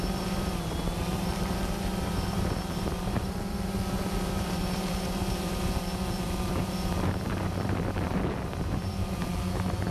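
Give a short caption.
Multirotor drone's electric motors and propellers humming steadily, heard from the camera on board, with the pitch dipping and recovering briefly a couple of times as the motors change speed.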